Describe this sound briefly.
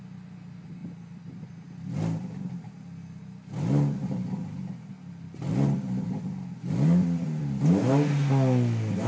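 MINI One engine revved through a Playmini aftermarket exhaust: about a dozen quick throttle blips, each rising and falling in pitch, with idle in between.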